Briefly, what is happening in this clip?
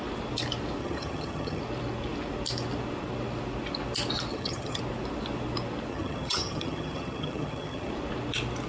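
Close-up chewing of crispy fried flounder.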